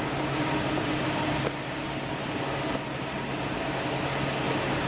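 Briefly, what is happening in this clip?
Maxi roll rewinder and log saw of a toilet tissue production line running: loud, steady machine noise with a constant hum.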